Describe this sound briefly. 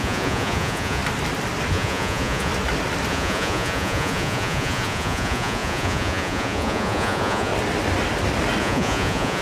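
Heavy rain falling steadily, a continuous hiss of a downpour on a wet lane and the surrounding plants.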